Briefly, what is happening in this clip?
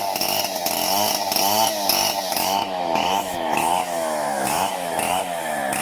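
Chainsaw running while cutting a felled coconut palm trunk.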